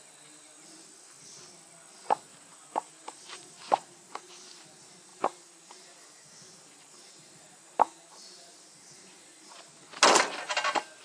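Basketball play: about six scattered sharp knocks of the ball bouncing, then a loud rattling clatter lasting under a second near the end.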